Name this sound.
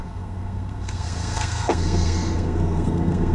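motorcycle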